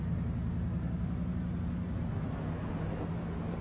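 Bugatti Veyron's quad-turbo W16 engine running steadily at low revs as the car rolls slowly past, a constant low hum over street noise.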